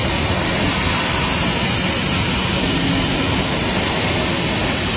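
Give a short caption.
Industrial laser cutter cutting 2 mm aluminium sheet.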